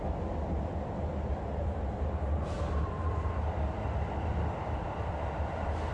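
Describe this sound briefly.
Toei 10-300 series electric subway train running underground.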